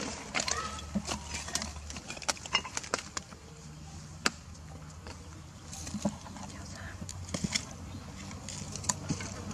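Mostly quiet, with scattered faint clicks and taps spread through the whole stretch and a faint steady low hum underneath.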